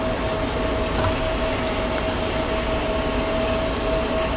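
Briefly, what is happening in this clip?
Steady workshop background hum with a constant mid-pitched whine.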